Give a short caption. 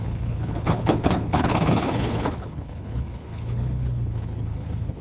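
Jeep engine running under way, heard from inside the cabin.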